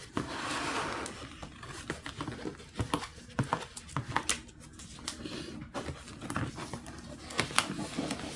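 Rustling and crinkling of a rolled diamond-painting canvas and its clear plastic cover film as it is unrolled and flattened by hand, with scattered small clicks and taps.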